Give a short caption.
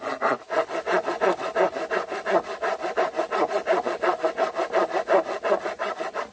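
Wood being sawn by hand.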